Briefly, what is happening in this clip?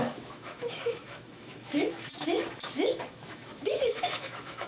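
Dog whining in short, rising cries, about six of them, begging and frustrated as it jumps for something held just out of its reach. A few sharp knocks sound among the cries.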